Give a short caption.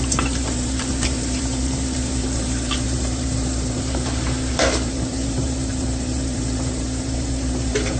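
Broth boiling in a pot with a fish just put in: a steady bubbling hiss.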